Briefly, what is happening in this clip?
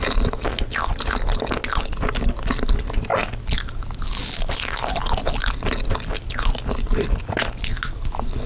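Close-miked eating of soft layered crepe cake with cream: chewing and biting with a dense, steady run of small mouth clicks.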